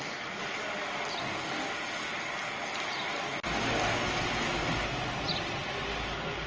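Outdoor town-square ambience: a steady hiss of distant traffic and street activity with a few faint, short high chirps. Just past halfway the sound drops out for an instant at an edit, then returns slightly louder with a low rumble.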